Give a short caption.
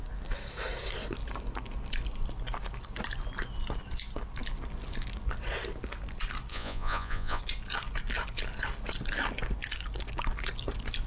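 Close-up crunching and cracking of cooked crayfish shells, pulled apart by hand and bitten, with wet chewing. Many sharp cracks come irregularly throughout.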